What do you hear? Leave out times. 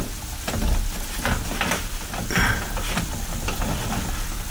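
Irregular light clicks, taps and rubbing from handling solid copper ground wires and plastic push-in wire connectors inside an electrical box.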